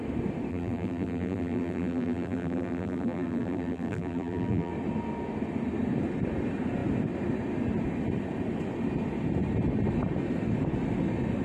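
Express train's passenger coaches rolling past on the track as it pulls out of the station: a steady rumble of wheels on rails that grows a little louder as the train gathers speed.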